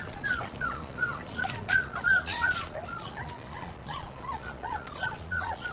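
Bullmastiff puppies whining: a rapid run of short high whines, about three or four a second.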